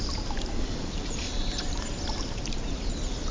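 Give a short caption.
Steady low water and wind noise around a small boat on a river.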